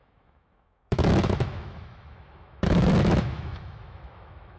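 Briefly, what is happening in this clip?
Daytime fireworks display.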